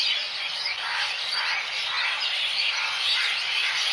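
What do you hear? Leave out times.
Pied starlings (jalak suren) calling: a dense, chattering run of whistles, chirps and squawks.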